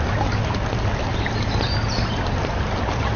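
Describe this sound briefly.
Nature ambience: short, scattered bird chirps over a steady rushing wash of noise, with a low hum underneath.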